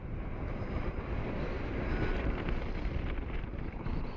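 Steady, loud wind buffeting and rushing air over the rider's microphone while riding the near-silent Zero DSR-X electric motorcycle at highway speed. A sharp click comes just after the start, followed by a brief dip in the noise.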